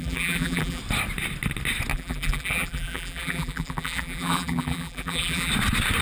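A Mini 6.50 sailboat heeled over and sailing fast: water rushes and splashes along the hull and wind buffets the microphone, with irregular thumps as the hull slams into the waves. A louder rush of spray comes near the end.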